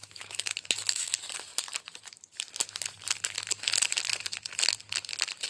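Plastic candy packet crinkling as it is handled, a dense crackle that swells and fades, loudest about half a second in and again from about three and a half seconds in.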